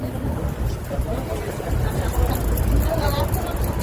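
Busy city street ambience: a steady low rumble of traffic, with the chatter of passers-by nearby.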